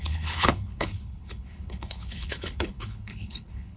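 Tarot cards being handled: scattered soft clicks and rustles as cards are drawn from the deck and laid down on a wooden table.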